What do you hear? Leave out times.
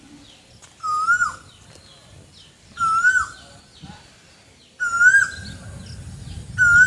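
A bird calling.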